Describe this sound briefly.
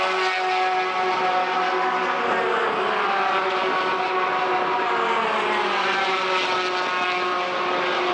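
Racing pickup trucks' engines running at speed as the field laps the circuit, several engine notes overlapping and rising and falling in pitch as trucks pass and pull away.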